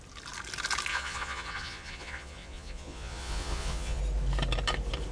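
Liquid poured from a stainless-steel thermos into a small cup, a hissing trickle lasting about two seconds, followed near the end by a couple of sharp clicks.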